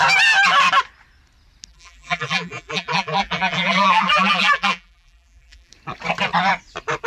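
Domestic goose honking in three long runs of rapid, wavering calls, with short quiet gaps between them.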